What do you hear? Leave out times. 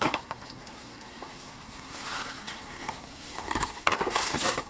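Metal pizza peel and steel square pizza pans clanking and scraping against the oven deck as pans are loaded into a deck oven: many sharp, irregular metal knocks over a steady low hum.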